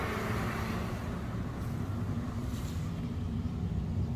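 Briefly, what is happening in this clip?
Steady low rumble of road traffic.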